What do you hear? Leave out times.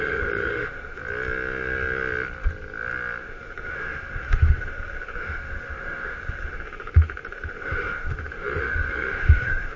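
Small youth motocross bike engine heard from the bike itself, revving up and down again and again as it is ridden around a dirt track.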